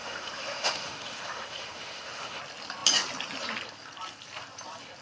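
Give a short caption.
Pieces of beef heart and kidney sizzling and bubbling in their own released liquid in a metal kadai while being stirred with a metal spatula.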